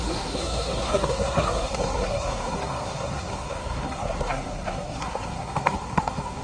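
Wheels of small-scale garden-railway goods wagons rolling slowly along metal track, clicking irregularly over rail joints with a light rattle.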